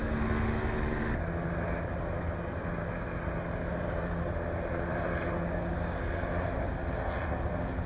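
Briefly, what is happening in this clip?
Steady low rumble of a helicopter circling overhead.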